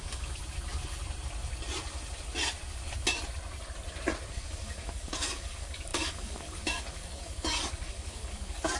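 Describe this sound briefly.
Chicken curry being stirred in a metal kadai over a wood fire.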